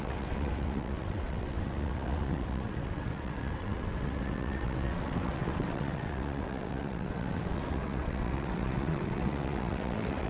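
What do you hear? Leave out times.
Heavy diesel trucks pulling away one after another, engines revving with the pitch rising and falling several times over a steady low rumble.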